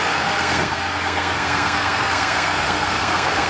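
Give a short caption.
Shantui DH17C2 crawler bulldozer's diesel engine running steadily under load as it pushes soil, with the clanking and rattling of its steel tracks and blade.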